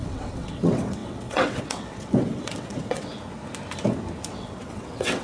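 Ears of sweet corn being set down one after another on metal barbecue grill grates, giving about half a dozen light knocks, the loudest about one and a half seconds in.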